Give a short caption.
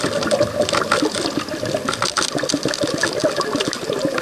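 Underwater sound through a diving camera's housing.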